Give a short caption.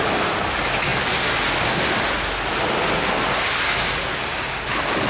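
Small waves washing onto a lakeshore.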